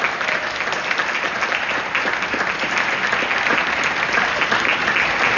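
A small audience applauding, with many separate hand claps heard through the steady clapping.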